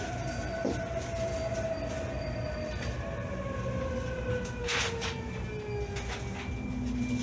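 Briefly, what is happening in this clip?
Interior running sound of a JR East E531 series electric multiple unit: a steady rumble under a motor whine that falls smoothly in pitch as the train slows.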